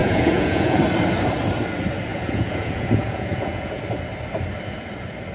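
Freight train's open-top wagons rolling past on the rails, a rumble with wheel clicks, then fading steadily as the train moves away.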